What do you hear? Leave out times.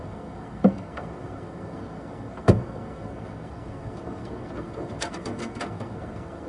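Metal side panel of a desktop PC tower being slid back onto the case, rattling and clicking into place.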